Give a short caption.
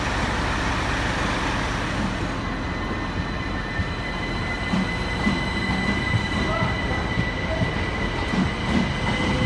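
Class 377 Electrostar electric multiple unit standing at the platform with a steady low hum.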